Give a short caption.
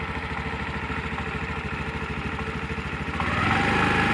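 Honda Activa 6G scooter's single-cylinder engine idling.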